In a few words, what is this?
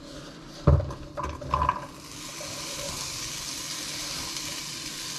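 frying onions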